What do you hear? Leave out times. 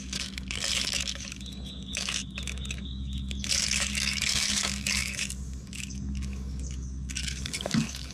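Irregular splashing and sloshing of water as a Murray cod is held at the surface while pliers work a lure's hooks out of its mouth.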